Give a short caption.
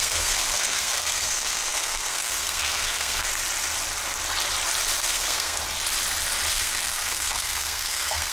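Thin slices of wagyu beef sizzling in beef fat with sugar and soy sauce in an iron wok.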